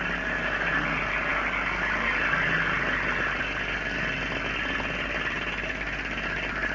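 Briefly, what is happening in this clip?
Large prize wheel spinning.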